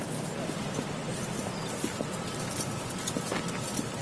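Footsteps of a group of people walking on a concrete sidewalk: an irregular run of shoe scuffs and light clicks.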